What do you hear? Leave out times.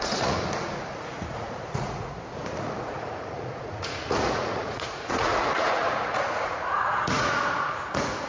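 Skateboards rolling on ramps and floor, with repeated sharp board clacks and heavy thuds.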